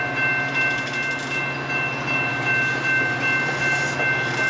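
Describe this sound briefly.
Metra bilevel commuter coaches rolling past at close range, their wheels running on the rails.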